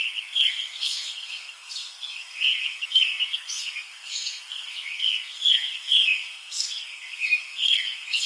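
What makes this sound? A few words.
bird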